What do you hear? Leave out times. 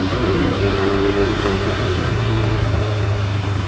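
A vehicle's engine running steadily at low speed as it travels along.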